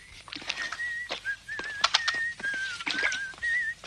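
A man whistling a tune, one wavering note line stepping between a few pitches. Scattered light knocks come from a stick being stirred in a large metal tub.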